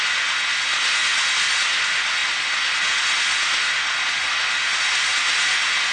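A loud, steady, jet-like noise wash from a live techno DJ mix, with the beat dropped out: a breakdown in the set.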